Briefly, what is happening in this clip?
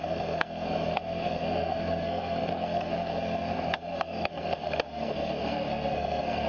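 Can-Am Outlander 650 X mr ATV's V-twin engine running at a steady, even throttle while riding a snowy trail, with a few brief dips in level along the way.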